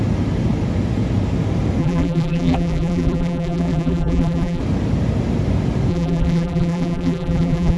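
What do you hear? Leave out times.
Steady low rumble of a running car, heard from inside the cabin.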